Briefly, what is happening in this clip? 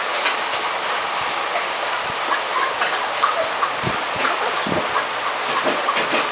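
Litter of 3½-week-old puppies scrabbling on a hard floor: their claws click and tick irregularly.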